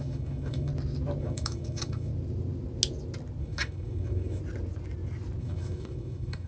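Small clicks and taps of hands handling tweezers and rhinestones on a craft table, scattered through the first half with one sharper click near the middle, over a steady low hum.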